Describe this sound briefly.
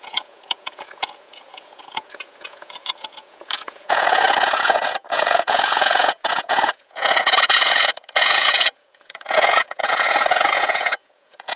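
Clicks and small knocks of wood and an F-clamp being handled and tightened.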